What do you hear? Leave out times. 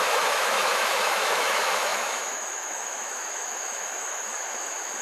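Running water of a creek, a steady rushing hiss.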